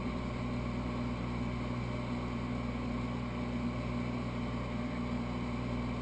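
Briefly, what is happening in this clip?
Light single-engine airplane's piston engine and propeller droning steadily in flight, one constant pitch with no change in power.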